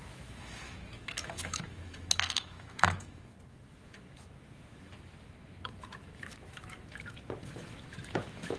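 Glass beer bottle picked up with a few sharp clinks, the loudest about two and a half seconds in, then beer poured from the bottle into a glass.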